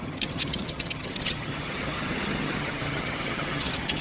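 Beach pebbles clicking and knocking together as a hand picks a stone ammonite out from among them: several sharp clicks in the first second and a half, and a couple more near the end, over a steady rushing noise.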